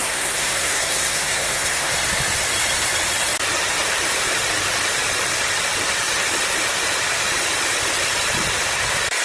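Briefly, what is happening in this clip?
Giant horizontal band sawmill running, a steady even machine noise.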